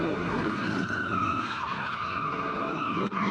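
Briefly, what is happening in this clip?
Cars doing donuts and burnouts: tires squealing in a long, wavering screech while engines rev up and down over and over.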